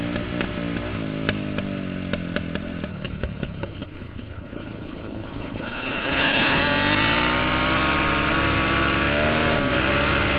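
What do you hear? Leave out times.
KTM supermoto engine heard from on the bike, revving up and dropping back through the gears.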